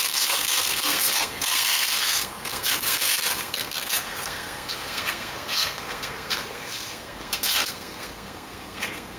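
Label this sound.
foam scraping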